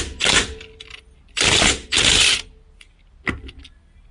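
Makita DTW1002 cordless impact wrench, set to its lowest power setting, hammering a wheel's lug nut in four short bursts, two quick pairs about a second and a half apart, followed by a single click.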